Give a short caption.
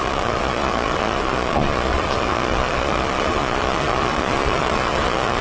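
Strong hurricane wind blowing steadily through palms and trees, with a low rumble of wind on the microphone.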